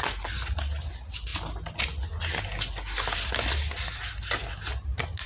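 Paper pages of a small printed user manual being flipped and handled, a run of quick, light rustles and flicks.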